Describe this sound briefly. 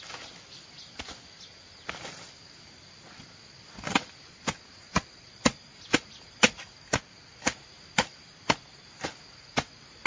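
Hand hoe chopping into grassy turf and soil.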